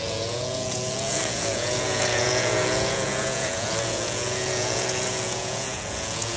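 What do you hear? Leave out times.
Several petrol grass-cutting engines running together. Their pitch wavers up and down over a steady hum.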